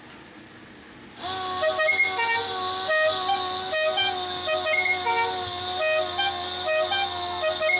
gotha, kjz big palais, besuch vom eismann im big palais - besuch vom eismann
der eismann kommt zum big palais. stimmen, eismann, eismannbimmel, kunden.